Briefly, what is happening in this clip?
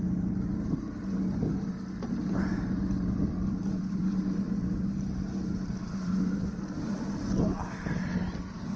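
Evinrude outboard motor running steadily, a constant low hum.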